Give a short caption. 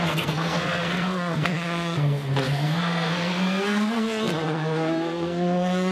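Rally car engine driven hard, its pitch climbing steeply and dropping back again and again as it runs up through the gears and lifts off, with tyre noise underneath.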